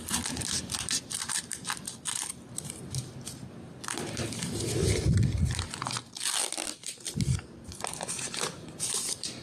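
Scissors cutting open a foil Pokémon booster pack and the wrapper crinkling and tearing as it is handled, a run of sharp irregular crackles with a dull thump about five seconds in; the cards rustle as they are slid out.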